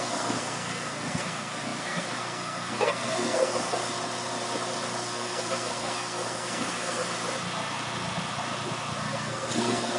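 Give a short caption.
Electric juicer running with a steady motor hum as leftover fruit and vegetable pulp is pressed down its chute with a wooden pusher to squeeze out more juice.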